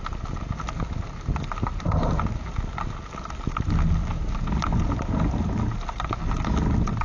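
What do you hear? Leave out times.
Underwater ambience of shallow sea water picked up by an action camera in its housing: a low rush with scattered sharp clicks and crackles.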